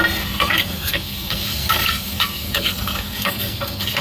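A metal spatula scraping and striking a wok in quick, irregular strokes, about three a second, some with a short metallic ring, as rice noodles are stir-fried over a steady sizzle.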